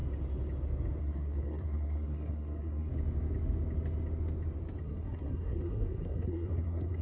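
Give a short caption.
Steady low rumble of a car driving along an elevated expressway, engine and tyre noise heard from inside the cabin.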